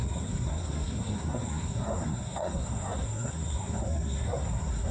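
Evening outdoor ambience: a steady high-pitched insect chorus over a low rumble, with a few short faint animal calls about two to three seconds in.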